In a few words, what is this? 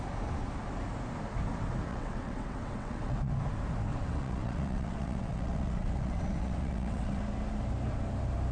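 traffic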